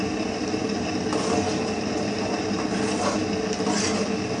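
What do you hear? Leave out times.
Steel ladle stirring and scraping a steel pan of thick ragi mixture, with scattered sharp clinks of metal on metal.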